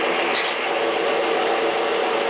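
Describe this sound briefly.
Vintage Lindgren drill press starting up and running, its motor and drive giving a loud, steady mechanical hum while the bit bores into a heavy wooden beam.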